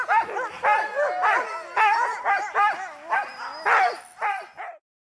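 A pack of sled huskies barking and yelping all at once, many overlapping calls rising and falling in pitch. It is the loud, excited din of dogs eager to run. The sound cuts off suddenly near the end.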